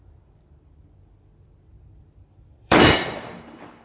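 A single shot from a PSA Dagger 9mm compact pistol firing 115-grain full metal jacket range ammunition: one sharp, loud report about three seconds in, ringing out and fading over most of a second.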